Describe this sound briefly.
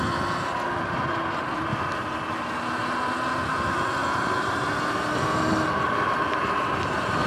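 Sur-Ron electric dirt bike under way: the whine of its electric motor and drivetrain rises and falls in pitch as the speed changes. Under it runs a steady rush of wind noise on the microphone.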